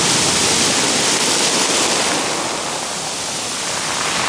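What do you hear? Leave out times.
Ocean surf washing against a rocky shore.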